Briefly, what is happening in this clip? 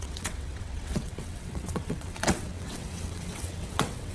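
Handling noise from a cardboard box being opened and unpacked: scattered clicks and knocks, a few sharper ones.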